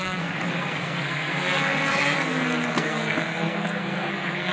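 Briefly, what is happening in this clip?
Several short-track stock cars racing on an asphalt oval, their engines overlapping, each rising and falling in pitch as the cars pass through the turn.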